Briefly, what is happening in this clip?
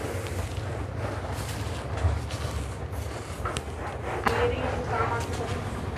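Steady low hum with light scattered knocks and rustles of hands wiping and handling things on top of a refrigerator. Faint voices sound in the background.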